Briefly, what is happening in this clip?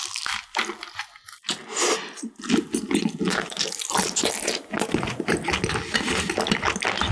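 Biting into and chewing a custard cream croffle (croissant waffle), its crisp crust crunching in many quick, sharp crackles, over and over.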